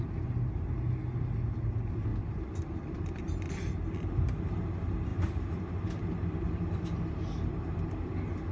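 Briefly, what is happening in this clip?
Cabin noise of a Boeing 747-400 rolling out and slowing on the runway after touchdown, spoilers up: a steady low rumble from the engines and the wheels on the runway, with a few faint clicks.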